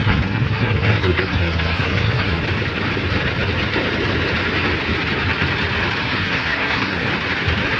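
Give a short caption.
Car driving along a wet, flooded road, heard from inside the cabin.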